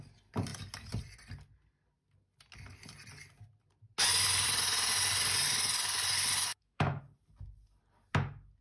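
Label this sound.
stick blender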